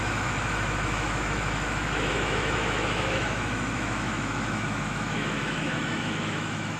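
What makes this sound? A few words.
vehicle engine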